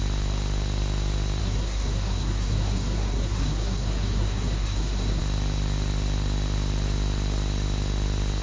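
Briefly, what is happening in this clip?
Steady low electrical hum with hiss and a faint high whine, unchanging throughout: the empty soundtrack of a silent film transfer, with no other sound.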